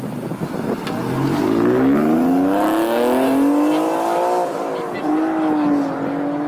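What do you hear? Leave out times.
A first-generation Acura NSX's V6 accelerating hard away from the curb, the engine note climbing and dropping back as it shifts up.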